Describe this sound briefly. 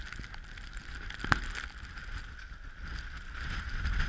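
Storm wind buffeting a GoPro's microphone in a steady low rumble, over the rushing of storm-surge seawater flooding across the road, with a few sharp ticks here and there.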